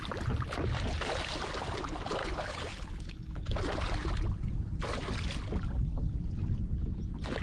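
Hooked giant snakehead thrashing at the surface beside a kayak, throwing up water in several splashy bursts.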